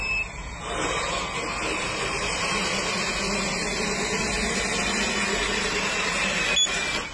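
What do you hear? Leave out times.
Electric motors of a radio-controlled tractor-trailer tipper truck whining as it drives and its tipping bed lowers and lifts, the pitch wavering and gliding.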